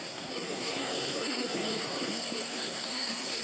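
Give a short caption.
Crickets and other night insects trilling in a pulsing chorus, over a steady rushing background noise.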